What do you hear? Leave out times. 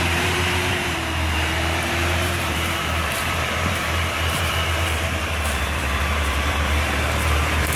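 IMT 577 tractor's diesel engine working hard under load, hauling a log-laden trailer through deep mud.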